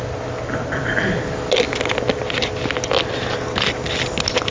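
Plastic water bottle being handled and its cap screwed back on: a few scattered crinkles and clicks over a steady low hum.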